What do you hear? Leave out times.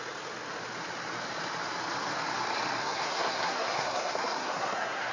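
Vintage farm tractor engines running as a line of tractors drives past one after another.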